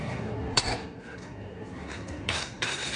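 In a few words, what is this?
hammer and anvil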